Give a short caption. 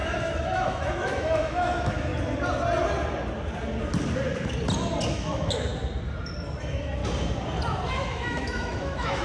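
Basketball dribbling and bouncing on a hardwood gym floor amid indistinct, echoing voices of players and spectators in a large hall.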